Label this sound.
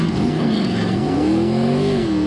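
car engine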